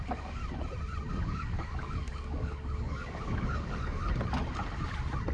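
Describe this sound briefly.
Steady low rumble of a small fishing boat at sea, with scattered faint knocks and clatter over it.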